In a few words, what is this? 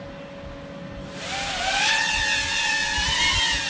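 drone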